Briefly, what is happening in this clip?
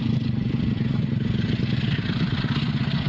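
Diesel-electric locomotive running close by, a steady low engine drone.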